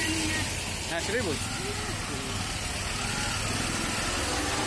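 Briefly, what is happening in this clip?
Busy road traffic: vehicle engines running steadily.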